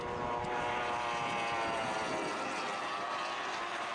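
Racing tunnel boat's outboard engine running at high revs as it passes close by, a loud, steady buzzing note.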